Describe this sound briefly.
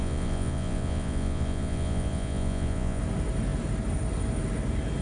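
Steady drone of a small propeller aircraft in flight, heard from inside the cabin: a constant low rumble with a steady whine running through it.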